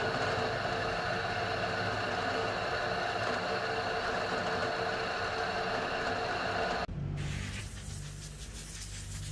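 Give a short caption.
Drill press spindle running a cutter into an aluminium piston crown held tilted in a vise, a loud steady machining whine of many tones, typical of cutting valve reliefs into the piston.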